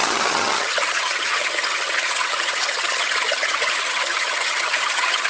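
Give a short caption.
iOS 15's built-in Background Sounds play one after another as the selection changes. First comes 'Ocean', a surf-like noise heavy in the low end.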